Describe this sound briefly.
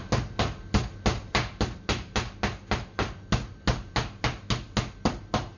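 Meat tenderizer mallet pounding pieces of meat through plastic wrap on a plastic cutting board.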